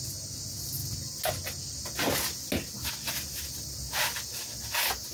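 Dry maize husks being stripped from ears of corn by hand and with a small knife: a few sharp snaps and short crackling rustles of dry husk, over a steady high insect-like hiss.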